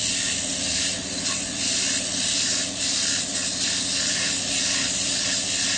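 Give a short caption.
Wood lathe running with a steady hum while the spinning wood is sanded, a continuous rubbing hiss.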